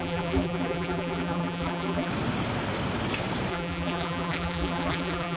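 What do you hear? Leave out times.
Steady city street traffic noise from road vehicles.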